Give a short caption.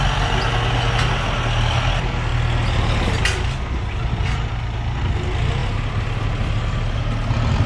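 Diesel farm tractor engine running steadily under load, with scattered sharp cracks and knocks.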